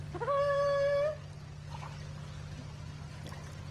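A single high, held "oooh" voice, scooping up about half a second in and lasting about a second, over a steady low hum.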